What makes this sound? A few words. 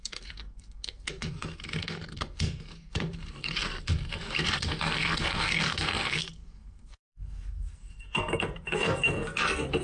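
hand tool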